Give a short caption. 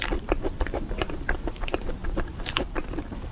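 Close-miked chewing and biting of a chocolate hazelnut crepe cake, with many small crunches and crackles from the hazelnuts and chocolate, a few louder crunches among them.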